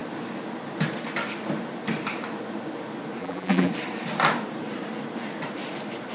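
A cat's paws knocking and scuffing on a doormat, floor and wall as it pounces after a laser dot: a few soft thumps and scrapes, the loudest about three and a half seconds in.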